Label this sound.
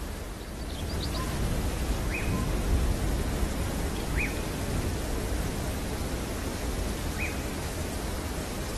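cheetah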